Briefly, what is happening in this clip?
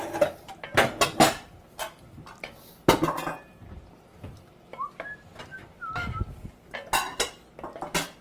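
Serving utensils clinking and scraping against pots and plates as food is dished out, in irregular clusters of sharp clinks and knocks.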